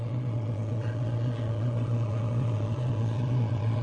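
Steady low hum of a kitchen appliance running by the stove, with a faint steady whine above it.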